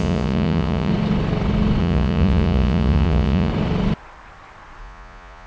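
Tohatsu outboard motor running steadily, then cutting off abruptly about four seconds in, leaving a faint quiet hiss.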